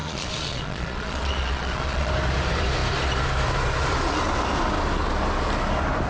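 A car driving slowly past on a cobblestone street: a low engine hum with tyre rumble, growing louder to a peak about halfway through and easing off near the end.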